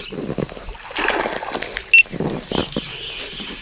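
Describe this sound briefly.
A hooked fish splashing at the water surface in irregular bursts as it is fought toward a kayak.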